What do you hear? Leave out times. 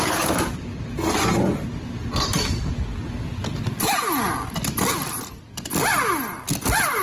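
Handheld power impact wrench run in short bursts to back out the bolts holding the two halves of a 4L60E automatic transmission's 13-vane oil pump together; after each burst the whir falls in pitch as the tool spins down.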